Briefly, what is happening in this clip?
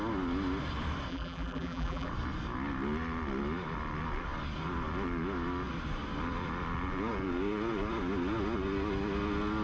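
Motocross bike engine revving up and down through the corners and straights, with wind rush on a helmet-mounted microphone.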